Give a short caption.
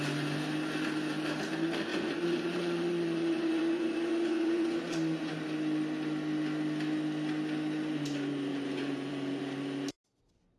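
Electric mixer grinder running steadily, grinding laddu ingredients to powder in its steel jar; its motor hum shifts in pitch a few times.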